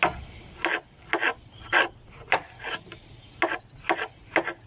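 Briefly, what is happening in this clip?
Chef's knife slicing white button mushrooms on a wooden chopping board.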